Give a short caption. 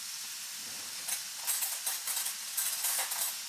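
Ground beef taco meat sizzling steadily in a frying pan, with water and taco seasoning just added.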